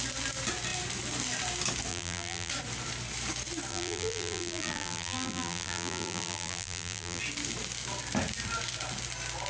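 Egg omelette sizzling steadily in a frying pan on the stove, with a few light clicks.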